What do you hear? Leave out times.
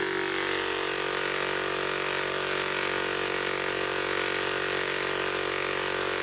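12-volt direct-drive piston air compressor running steadily under load, pumping up its tank with the line past its failed check valve crimped off.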